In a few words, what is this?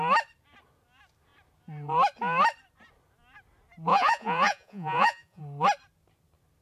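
goose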